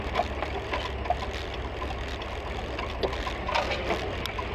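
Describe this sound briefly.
Steady low engine and road rumble inside a moving car, picked up by a dash cam, with scattered small clicks and rattles.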